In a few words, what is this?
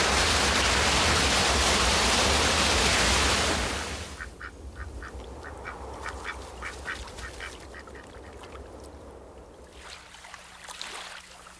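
goose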